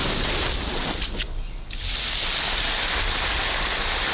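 Water rushing over the pressed-down rim of an overfull inflatable pool and splashing out, uneven at first and a steady, louder rush from about two seconds in.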